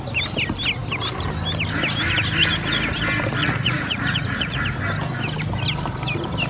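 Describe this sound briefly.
Ducklings peeping.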